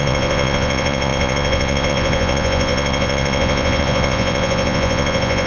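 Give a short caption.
Hong Kong pedestrian crossing signal ticking rapidly and without a break during the green-man phase, the audible cue that it is safe to cross.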